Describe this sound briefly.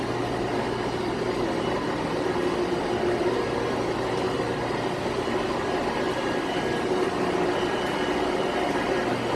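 Steady machinery drone in a ship's engine room: electric motors and pumps running, with a constant hum and a few steady tones over an even rush of noise. A deeper hum swells in and out a few times.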